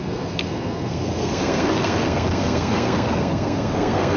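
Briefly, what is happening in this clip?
Kawasaki KLX110 dirt bike's small single-cylinder four-stroke engine running while riding alongside a passing freight train.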